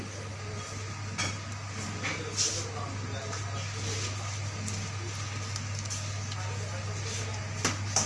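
Kitchen background: a steady low hum with indistinct voices in the background and a few sharp clinks of metal, as of steel cake pans on a steel worktable.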